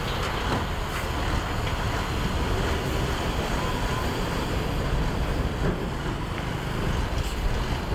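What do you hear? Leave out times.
Heavy diesel dump trucks running with a steady low engine rumble, with wind on the microphone.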